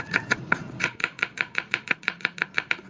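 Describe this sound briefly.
Cleaver chopping red and green chillies and garlic on a wooden cutting board.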